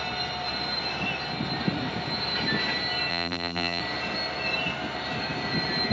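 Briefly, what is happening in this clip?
Freight train rolling slowly through a switching move.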